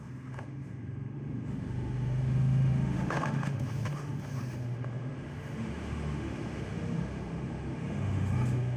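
A low engine hum swells and fades twice, like motor vehicles passing. About three seconds in there is a single sharp click as the plastic blister pack of a Hot Wheels car is handled.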